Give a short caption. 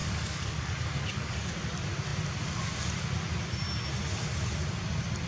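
Steady outdoor background noise.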